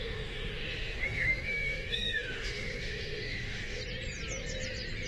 Dawn, Malvern, UK - 4am
Again recorded from 4am but this time the microphone rig is on the other side of the roof facing west towards the Malvern Hills a few hundred yards away and rising to around 1000 feet at this point. The roof has another feature facing the right hand mic which seems to produce an effect visible on the computer. At 9'47" my neighbour about 30 yards away across the road comes out to collect his milk and says "Morning Birdies" which stops all the most local bird calls for a time. Around 23'00 I think that is the Muntjac trying to make itself heard.This is another experiment with overnight recordings of longer duration.
MixPre 6 II with 2 x Sennheiser MKH 8020s in a home made wind baffle.
West Midlands, England, United Kingdom, 9 June 2021, 04:00